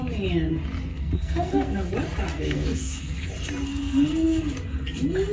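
Indistinct voices speaking in short bursts over a low steady hum, with no clear words.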